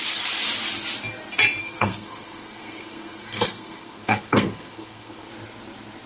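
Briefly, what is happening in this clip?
Knife knocking on a wooden chopping board.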